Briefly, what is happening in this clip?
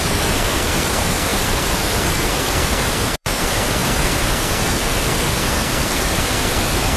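Pink noise speaker-test signal: a steady, even hiss alternating between the left and right stereo channels, broken by three very short gaps.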